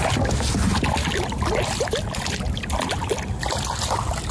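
Hooked crappie thrashing and splashing at the water's surface beside a kayak, then water sloshing and dripping as it is scooped up in a landing net. The sound is a string of irregular small splashes, the sharpest one right at the start.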